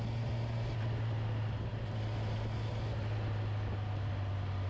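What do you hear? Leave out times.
Honda CB1000R inline-four running through a G&G exhaust with the baffle in, its note held at steady revs under way.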